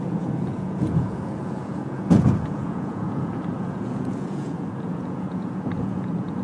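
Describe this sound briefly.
Steady road and engine noise of a car driving on a highway, heard from inside the cabin.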